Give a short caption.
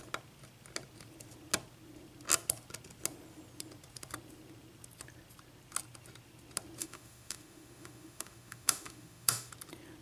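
Irregular light clicks and ticks of a lock pick working the pins inside a Russwin six-pin cylinder lock during single-pin picking, the pick a little thick for the keyway. The clicks come at uneven intervals, a few louder than the rest.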